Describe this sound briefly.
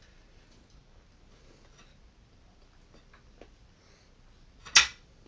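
A cat's paws and claws tapping lightly on a wooden chair as it climbs.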